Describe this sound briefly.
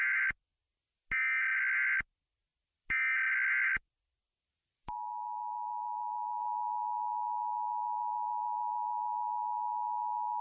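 Emergency Alert System alert tones.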